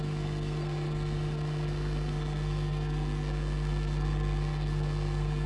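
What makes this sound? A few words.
mains hum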